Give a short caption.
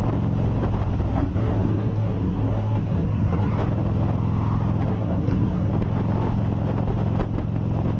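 Harley-Davidson V-Rod Muscle's liquid-cooled Revolution V-twin running steadily at cruising speed, with wind noise on a helmet-mounted microphone.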